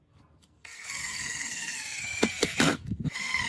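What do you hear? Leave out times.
Cordless driver whirring in short runs, its whine rising in pitch, as screws are driven into wood.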